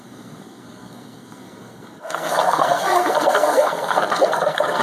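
Dry ice bubbling in a pitcher of liquid, a busy, irregular bubbling that starts suddenly about two seconds in, after a faint steady hiss.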